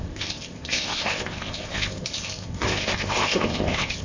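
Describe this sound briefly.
A stream of water poured from a plastic jug splashing into a plastic tub of liquid, in pours with a couple of short breaks.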